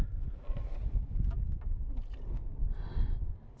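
Low, uneven wind rumble on the microphone, with a few light clicks and knocks as a plastic water jerrycan is handled and the cap on the car's coolant tank is opened.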